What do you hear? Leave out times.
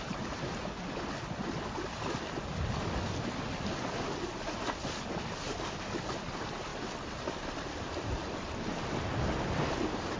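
Steady rush of wind and sea water at sea, with no distinct engine tone or knocks.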